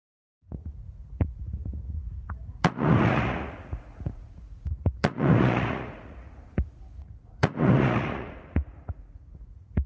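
Zastava PAP M92 AK pistol in 7.62x39 with a Manticore Arms NightBrake compensator, fired in slow single shots: three loud shots about two and a half seconds apart, each trailing off in a rolling echo of about a second. Fainter sharp cracks come in between the shots.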